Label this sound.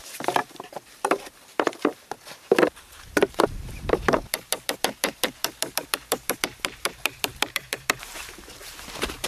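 hand saw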